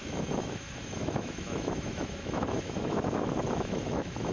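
Radio-controlled model helicopter flying, its rotor and motor running, with wind buffeting the microphone in irregular gusts.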